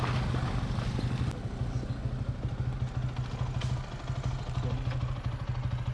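Engine of a moving vehicle running steadily, a constant low drone with rumble underneath.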